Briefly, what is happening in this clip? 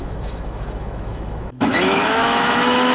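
Electric mixer grinder grinding grated coconut, dried red chillies, fennel, cumin and garlic with a little water into a paste. After a few faint knocks from the jar being handled.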